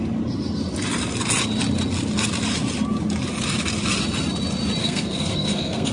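An engine running steadily with a low hum, with irregular rasping noises over it.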